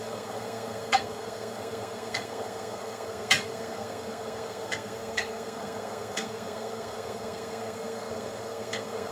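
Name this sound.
machine hum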